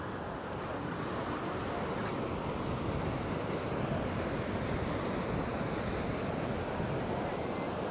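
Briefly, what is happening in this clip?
Ocean surf breaking and washing up a sandy beach, heard as a steady, even rush with no separate crashes standing out.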